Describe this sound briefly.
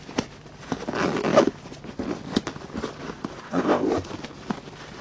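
Backpack fabric rustling and scraping as hands work open the side pocket behind a strapped-on water-bottle pouch, with a few short clicks.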